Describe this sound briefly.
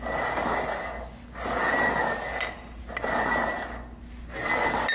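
Upside-down ceramic mugs being shuffled across a wooden floor.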